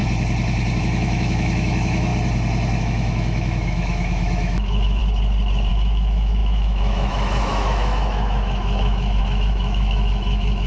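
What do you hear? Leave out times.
Exhaust of a stock Ford 460 big-block V8 breathing through Hedman headers and dual 2½-inch pipes with Thrush Welded mufflers, heard from under the truck as it drives, with tyre and road noise.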